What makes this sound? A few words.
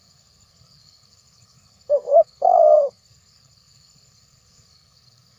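dove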